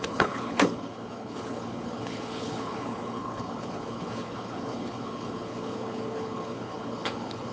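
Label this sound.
room tone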